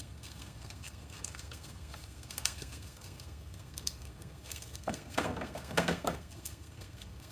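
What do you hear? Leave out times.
Folded origami paper rustling and crinkling as it is handled and shaped.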